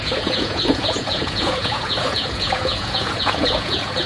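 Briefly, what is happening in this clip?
Banana leaves crinkling and rustling now and then as hands fold them.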